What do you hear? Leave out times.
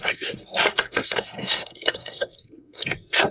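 Brown kraft paper being torn by hand in short, irregular crackly rips.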